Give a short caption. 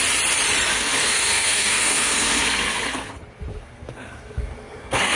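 Bauer 1695E-B 13-amp corded right-angle drill boring a 2 1/8-inch hole through wood, with a high motor whine.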